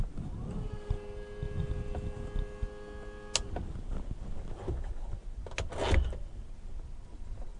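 A small electric motor or pump in the aircraft whines steadily, several tones at once, for about three seconds and cuts off with a sharp click, with switch clicks as the panel is set up for engine start. A short noisy thump follows about six seconds in, over a low rumbling background.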